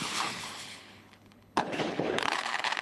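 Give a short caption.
Single-shot aerial firework shell.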